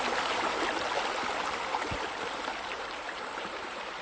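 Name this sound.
water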